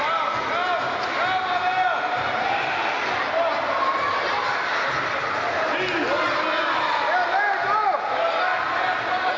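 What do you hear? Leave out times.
A futsal ball being kicked and bouncing on a hard indoor court floor, with the voices of players and spectators all through, in a large sports hall.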